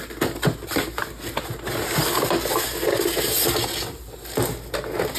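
A cardboard box sleeve sliding off a boxed collectible figure, with light scraping and rustling of cardboard against the plastic blister tray and small handling clicks. There is one sharper knock about four and a half seconds in.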